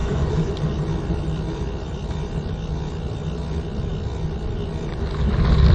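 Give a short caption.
Steady low rumble of wind on the microphone and tyres rolling during a bicycle ride.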